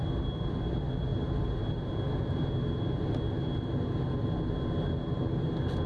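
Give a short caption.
Turboprop airliner taxiing, heard from inside the cabin: the engines run with a steady low rumble and a constant high whine.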